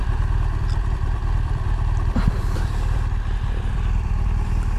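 BMW R1200GS Rallye's boxer-twin engine idling steadily while the bike stands still.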